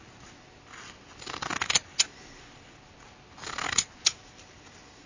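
Kitchen scissors with roughly serrated blades cutting through layers of Kevlar cloth. There are two cuts about two seconds apart, each a short snip of about half a second followed by a sharp click.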